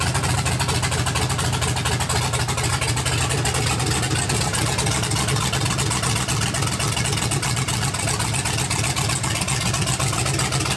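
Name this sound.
car engine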